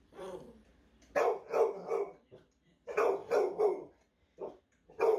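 American Bully dog barking on the "speak" command: a string of short barks, mostly in quick runs of three, with single barks near the end.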